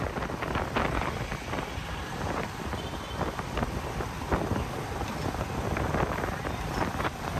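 Wind buffeting the microphone of a moving rider, in irregular gusts over a low rumble of motorbike and street traffic.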